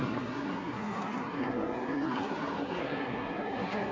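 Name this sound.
vehicle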